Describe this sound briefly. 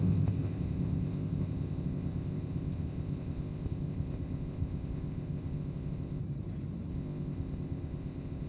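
Steady low rumble of a Boeing 737-800's CFM56-7B engines and airflow, heard inside the passenger cabin on the landing approach with the flaps extended.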